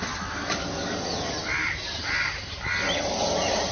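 A bird calling three times, about half a second apart, starting a little under two seconds in, over steady outdoor background noise.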